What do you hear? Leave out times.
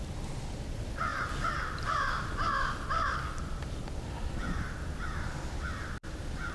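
A crow cawing in three runs of short harsh calls, several caws in each run.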